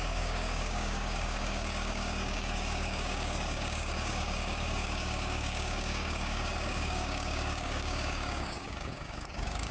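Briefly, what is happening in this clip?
Mahindra Arjun Ultra-1 555 DI tractor's four-cylinder diesel engine running steadily as the tractor drives through deep mud.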